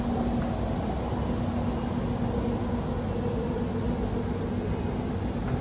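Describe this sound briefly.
Doha Metro train running through a tunnel, heard from inside the car.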